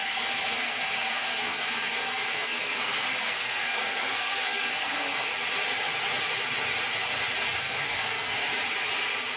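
Sawmill band saw headrig running steadily without cutting: a constant loud machine hum and whine that holds level throughout.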